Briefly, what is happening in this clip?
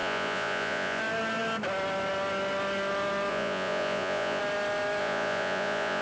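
Spec Racer Ford's four-cylinder engine heard from the cockpit at racing speed.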